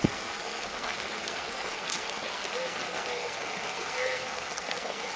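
Shallow stream running over stones, a steady even rush of water, with two brief soft knocks just after it begins.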